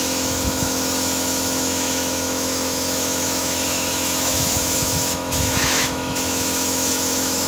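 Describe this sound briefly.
Compressed-air spray gun hissing steadily as clear coat is sprayed onto a car bumper.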